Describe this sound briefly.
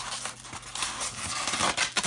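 Packaging being handled.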